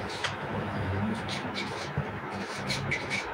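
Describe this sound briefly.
Marker pen writing on a board: faint, irregular short scratches and squeaks of the pen strokes, several in quick runs.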